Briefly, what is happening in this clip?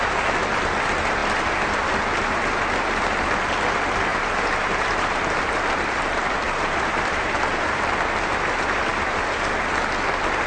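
Audience applauding in a concert hall, a steady, unbroken clapping.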